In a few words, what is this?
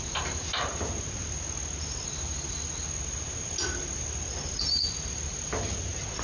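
knocks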